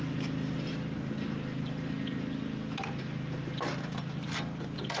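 Hand tools being handled on timber beams: a few light clicks and knocks, then a louder scrape near the end, over a steady low hum.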